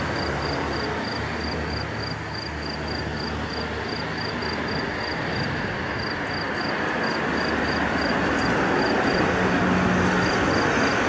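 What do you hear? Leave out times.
Outdoor ambience: a steady low rumble and hiss.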